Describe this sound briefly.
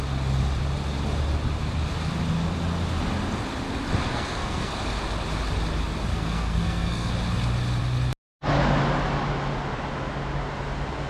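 Road traffic on a town main street, with cars passing in a steady noise and low rumble.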